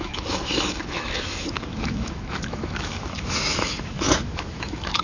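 Several people eating braised monkfish with bean sprouts close to the microphone: chewing and crunching, with chopsticks clicking against plates and bowls. A sharper click stands out about four seconds in.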